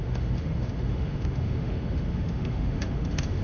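Laptop keyboard typing: a scatter of light, irregular key clicks, with two sharper ones near the end, over a steady low room rumble.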